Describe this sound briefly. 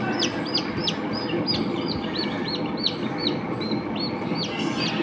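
Newly hatched chick peeping in the incubator.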